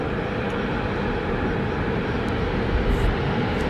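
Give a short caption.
Diesel locomotive running steadily as it approaches, slowly growing louder.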